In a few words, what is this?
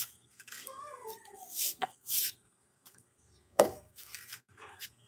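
broom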